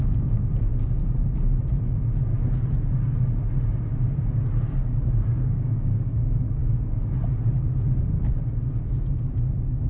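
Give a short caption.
A car driving along a street: a steady low rumble of engine and tyre noise.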